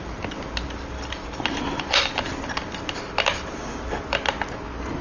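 Scattered small clicks and taps of a grinding disc and knurled flange nut being handled and turned by hand on the spindle of a switched-off Dewalt DCG405N angle grinder, with one sharper click a little over one and a half seconds in.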